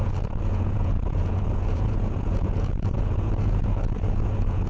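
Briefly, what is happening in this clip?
Car cabin noise at highway speed: steady engine drone with a low hum, mixed with tyre and wind rush.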